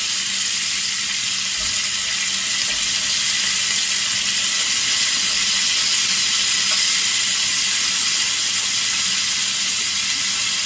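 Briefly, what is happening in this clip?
Blue crab pieces sizzling steadily in garlic butter and onions in a stainless steel frying pan.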